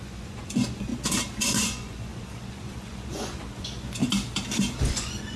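Metal kitchen tongs clinking and clattering against cookware as seared chicken leg quarters are picked up and moved into a pressure cooker: several sharp clinks at irregular intervals.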